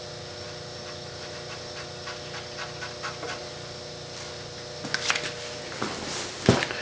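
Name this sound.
marker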